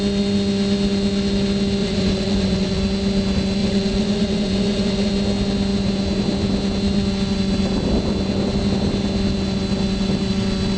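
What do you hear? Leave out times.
Quadcopter's electric motors and propellers humming steadily with several tones, heard from the camera on the craft.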